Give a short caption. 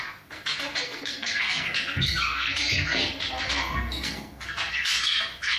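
Budgerigars chattering: a fast, nearly unbroken run of short scratchy chirps and warbles, the chatter of a courting pair.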